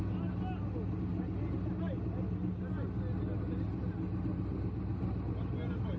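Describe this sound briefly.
Street-race car's V8 idling loudly and steadily.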